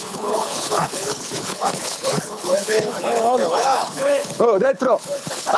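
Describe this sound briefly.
Footballers shouting, whooping and laughing during a training drill, with scattered sharp ball kicks.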